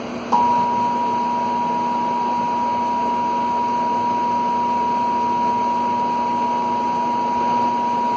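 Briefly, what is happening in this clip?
Emergency Alert System broadcast over a TV.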